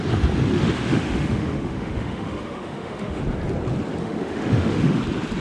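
Ocean surf washing up the beach in small breaking waves, with wind rumbling on the microphone.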